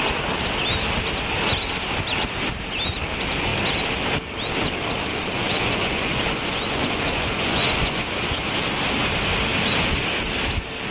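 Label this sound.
bird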